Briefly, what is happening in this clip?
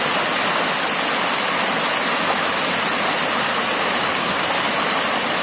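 Shallow rocky creek flowing over small rapids, a steady, even water sound.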